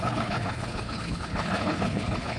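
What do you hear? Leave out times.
ALCO diesel locomotive chugging steadily as it hauls the train, heard from the door of a coach behind it.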